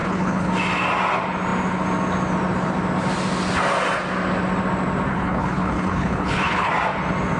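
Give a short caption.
Egg tray (pulp moulding) production line running.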